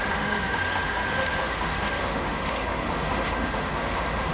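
Steady low rumble of an idling bus engine, with a thin high-pitched whine over it and soft ticks about once every three-quarters of a second.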